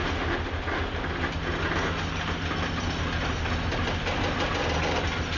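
Loaded iron ore hopper cars creeping by at a crawl on the grade, wheels and couplers giving scattered clicks and creaks, over a steady low drone of the GE C30-7 diesel locomotives working ahead. The heavy ore train is close to stalling on wet, leaf-slick rail with no sand.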